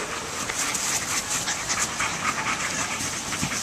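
Boxer puppy panting in quick, short breaths, hot and worn out from play.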